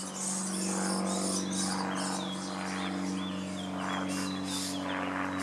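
Common starling nestlings begging from inside a tree-hole nest: a rapid run of high, raspy calls repeated a few times a second, with short chirps. A steady low engine hum runs under them and is the loudest sound.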